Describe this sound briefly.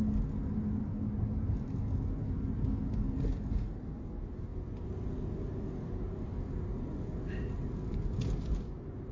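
Car running, its low rumble heard from inside the cabin.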